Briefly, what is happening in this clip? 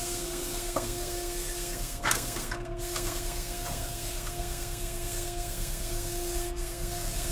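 Aerosol carburetor cleaner sprayed through its straw onto a motorcycle carburetor body.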